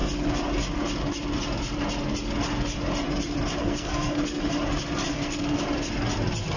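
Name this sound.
tractor engine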